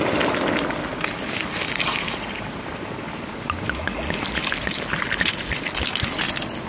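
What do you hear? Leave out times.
A large pot of broth bubbling at a steady boil.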